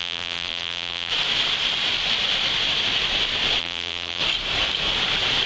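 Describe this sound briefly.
Steady rush and splash of a small waterfall pouring into a rocky pool, with water spilling over stones.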